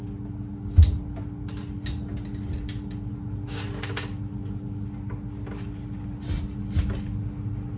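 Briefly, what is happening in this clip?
Irregular clicks and knocks from a 48V battery pack of cylindrical cells in plastic holders being handled and fitted into its wall rack.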